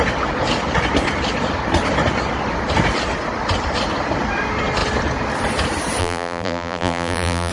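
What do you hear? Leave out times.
South Western Railway electric multiple unit running slowly past on the main line, a steady rolling noise with many short clicks from the wheels on the track.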